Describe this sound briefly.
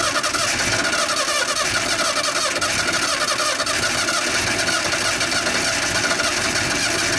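Pickup truck's engine cranked continuously on its starter, running on wood gas from a homemade gasifier with no gasoline, without catching.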